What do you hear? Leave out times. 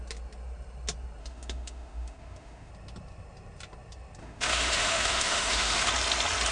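Scattered sharp clicks over a quiet background.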